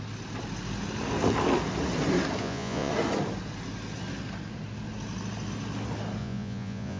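Toyota Fortuner SUV engine pulling the vehicle up a dirt slope off-road, a steady low hum that grows louder and rougher between about a half and three and a half seconds in.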